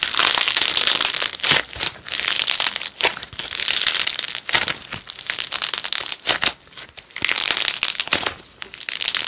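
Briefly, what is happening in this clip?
Hands crushing a painted clay figure: its hardened outer crust cracks and crumbles in irregular bursts of crackling, with longer, louder spells of crunching.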